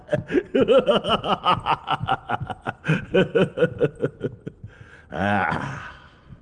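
A man laughing heartily, rapid 'ha-ha-ha' at about five a second, trailing off about four and a half seconds in. A short vocal sound follows about a second later.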